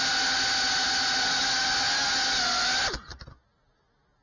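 FPV racing drone's motors and propellers whining steadily, heard from the drone's own camera. About three seconds in, the pitch falls sharply and the sound cuts off as the motors spin down on landing.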